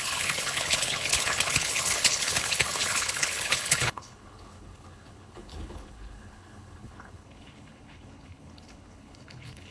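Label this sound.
water tap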